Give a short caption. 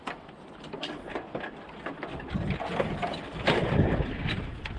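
Motorcycle engine running, heard from the bike itself.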